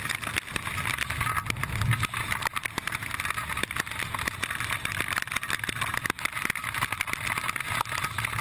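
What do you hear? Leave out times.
Steady wind rushing over a GoPro camera's microphone during a descent under an open parachute canopy, with a low buffeting rumble that swells and fades.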